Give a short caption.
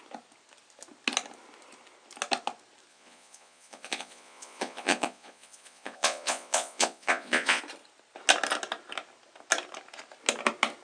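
Steel kalimba tines clicking, scraping and knocking as pliers push them into place on a 3D-printed kalimba body.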